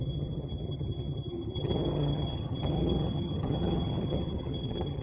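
Motorcycle engine running at low speed, getting louder about one and a half seconds in. A thin, steady high tone runs alongside it and breaks off briefly about once a second.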